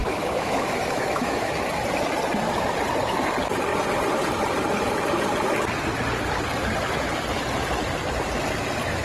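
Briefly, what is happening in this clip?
Running water of a stream.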